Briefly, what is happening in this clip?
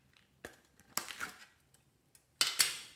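Hands handling a tin pencil case and thick slime over a glass dish: irregular bursts of rattling, sticky crackling and squishing as plastic shell sequins are tipped out and the slime is pulled from the tin, with quiet pauses between.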